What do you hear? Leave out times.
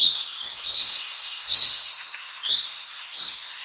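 Several songbirds chirping and singing continuously, a busy chorus of quick, high notes and short trills.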